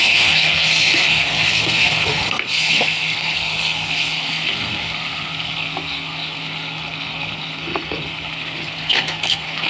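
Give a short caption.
Chopped tomatoes sizzling in hot oil with fried onions and spices in a metal kadhai.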